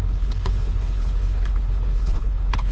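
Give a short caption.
Semi truck's diesel engine running steadily: a deep, constant drone.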